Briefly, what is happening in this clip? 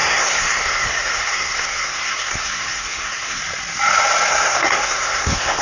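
Spatula scraping and tapping in a non-stick frying pan as butter melts.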